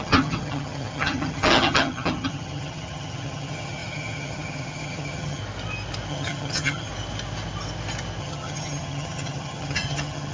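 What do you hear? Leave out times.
Daewoo Solar 280LC-III crawler excavator's diesel engine running steadily as the machine travels on its steel tracks toward and onto a trailer's loading ramps, with repeated metallic clanks and squeals from the tracks and undercarriage.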